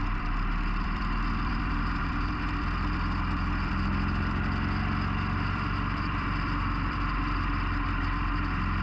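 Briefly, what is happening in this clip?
Harley-Davidson Sportster 883's air-cooled V-twin engine running as the bike pulls away and rides along.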